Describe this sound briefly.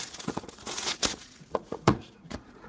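Plastic shrink-wrap crinkling and rustling as it is pulled off a cardboard National Treasures Hockey card box, mixed with taps and knocks of the box being handled.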